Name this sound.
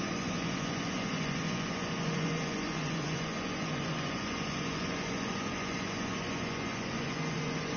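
telehandler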